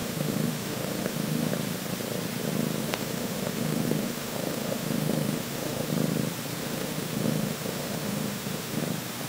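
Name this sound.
cat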